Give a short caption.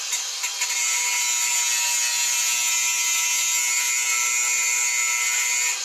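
Angle grinder running with its disc grinding on rusty steel at a truck's rear axle, a loud steady grinding.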